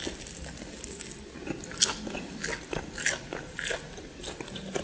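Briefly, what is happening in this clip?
A person chewing and biting into steamed snake, with many irregular sharp clicks and smacks of the mouth and food.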